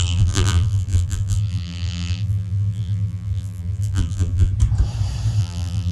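A small paintbrush being washed in a cup of water: a scatter of light clicks and taps as it knocks against the cup, with a few short stretches of hiss. A steady low hum runs underneath.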